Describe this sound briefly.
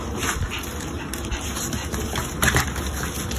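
Schnauzer puppies playing: scattered light scratches, taps and scuffles, with a few faint short squeaks.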